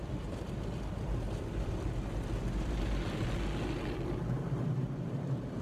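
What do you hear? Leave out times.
Automatic drive-through car wash working over a car, heard from inside the cabin with the engine off: a steady rumble and water spray hissing on the body and windscreen.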